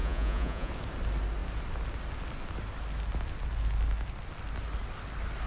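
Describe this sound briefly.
Fire burning steadily: a continuous rushing noise with a deep low rumble and a faint crackle.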